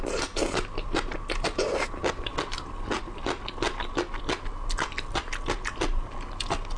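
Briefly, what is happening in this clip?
Close-miked crisp crunching and chewing of gongcai (stem lettuce strips), a dense, continuous run of crunches.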